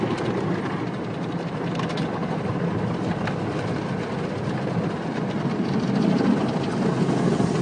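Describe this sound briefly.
Automatic car wash machinery running: a steady low hum.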